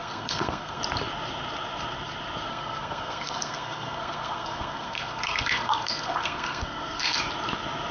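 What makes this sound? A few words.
water splashing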